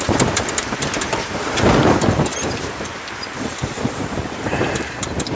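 Small, light clicks and ticks of jewelry wire being twisted and bent by hand into a ring, with a brief rustle about one and a half seconds in.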